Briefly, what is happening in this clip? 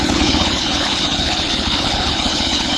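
Homemade bench circular saw ripping teak planks lengthwise, its large blade driven by a stationary engine running steadily under load. The tone shifts abruptly a few times.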